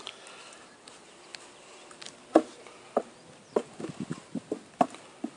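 A horse's hooves knocking on a low wooden platform as it steps up onto the board and shifts its feet. There are about nine sharp hollow knocks starting about two and a half seconds in, the first the loudest.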